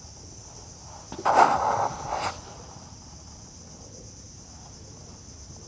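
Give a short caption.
Steady high-pitched insect chorus from the mangroves.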